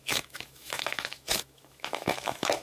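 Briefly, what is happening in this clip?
Dried plaster clay crackling and crunching as hands squeeze it and break its hard crust, a dense run of sharp crackles.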